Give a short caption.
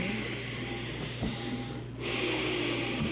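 A man breathing heavily and groaning in disgust after a spoonful of Vegemite: two long, hissing breaths with a low groaning voice under them.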